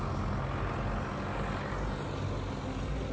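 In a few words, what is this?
tractor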